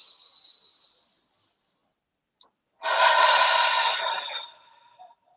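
A woman's deep breath. A slow inhale through the nose lasts about two seconds, then after a pause comes a louder exhale through the open mouth, about a second and a half long, that fades away.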